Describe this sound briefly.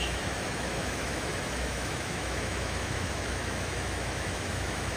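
Heavy tropical rain pouring down steadily, a continuous even hiss of rainfall. Faint brief high tones sound a few times.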